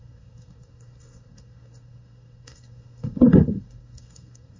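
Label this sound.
pliers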